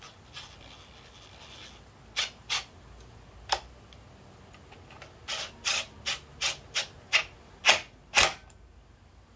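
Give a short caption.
Compact cordless impact driver run in short trigger bursts, about twenty quick rattling pulses in several clusters, as it drives in the bolts of the Honda ADV350 scooter's CVT cover during reassembly.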